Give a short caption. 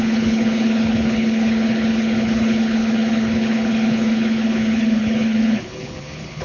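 Air fryer fan motor running with a steady hum, working again after its faulty drawer micro switch was replaced.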